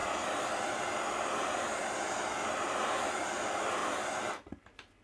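Steady rushing hiss of the heat source blasting the steel hot cap of a Stirling engine, which cuts off sharply about four and a half seconds in. A few faint light clicks follow.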